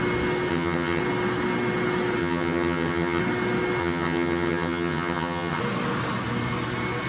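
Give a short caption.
Steady mechanical hum of a running motor or blower, even throughout.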